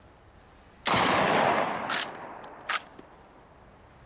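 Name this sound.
shotgun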